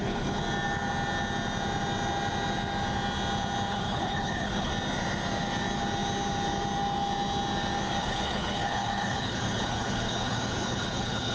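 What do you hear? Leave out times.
Boeing CH-47 Chinook tandem-rotor, twin-turbine helicopter in flight, heard from inside its cargo cabin: loud, steady engine and rotor noise with several constant whining tones over a low rumble.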